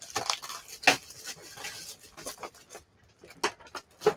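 Packaging of a Funko Rewind VHS-style box being opened by hand: crinkling, rustling and handling noises in short irregular bursts, pausing briefly about three seconds in, then a few light clicks.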